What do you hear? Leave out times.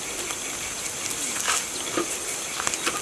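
Outdoor ambience of steady high insect chirring, with scattered soft rustles and crackles of grass and footsteps.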